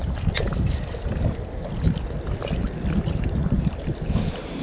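Wind buffeting the microphone as an uneven low rumble, over faint water noise around a kayak on choppy water, with one sharp click about half a second in.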